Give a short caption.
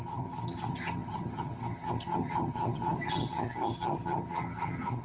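Eating sounds.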